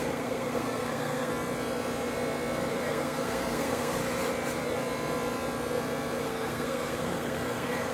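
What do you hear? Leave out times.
Electric hair clippers running with a steady buzz as they cut short hair close to the scalp and face, with a few brief brighter rasps along the way.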